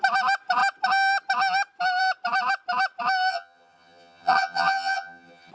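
A hand-held goose call blown in a fast string of honks, each note breaking sharply from a low tone to a high one, with a short pause about two-thirds of the way through before another burst. It is a comeback hail, called to turn geese that are heading toward the decoys.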